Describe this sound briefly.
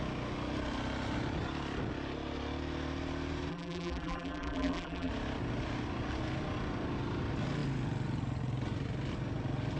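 Dirt bike engine running while being ridden, its pitch rising and falling again and again as the throttle is opened and closed.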